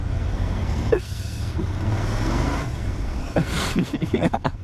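Royal Enfield Interceptor 650's 648 cc parallel-twin engine running through its stock exhausts as the bike rides off in traffic, a steady low rumble throughout, with a few brief voice fragments over it.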